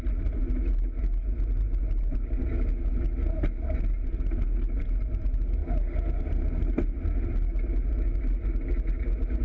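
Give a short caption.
Polaris RZR side-by-side's engine running under way on a rough dirt trail, a steady deep drone whose pitch rises and falls with the throttle.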